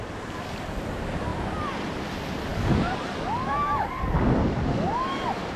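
Whitewater river rapids rushing and splashing around an inflatable raft, with wind buffeting the microphone. A couple of rising-and-falling shouts from the rafters come through past the middle.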